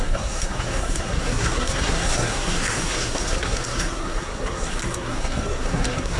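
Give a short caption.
Car engine running while the car drives slowly over a rutted dirt track, heard from inside the cabin, its pitch rising and falling as the revs change. Frequent short knocks and rattles come from the car jolting over the ruts.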